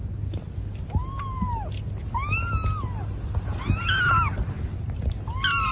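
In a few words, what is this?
kitten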